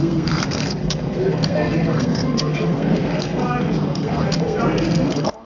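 Poker room ambience: overlapping background chatter and repeated small clicks of poker chips being handled, over a steady low hum. It cuts off suddenly near the end.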